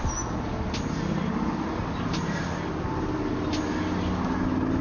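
A motor vehicle's engine running, a steady low hum that grows louder over the few seconds.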